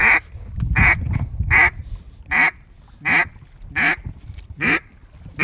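A duck call blown in a steady series of single quacks, nine evenly spaced calls about one every three-quarters of a second.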